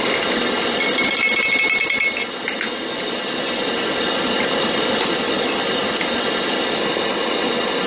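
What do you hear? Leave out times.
Glass furnace at about 1,200 °C running with a steady drone from its burner and blower while the old glass is drained from the pot.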